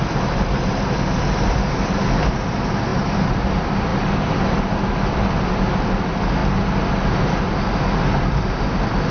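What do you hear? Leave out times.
1970 Pontiac GTO's V8 engine and tyre noise heard from inside the cabin, cruising at a steady speed: an even, low drone.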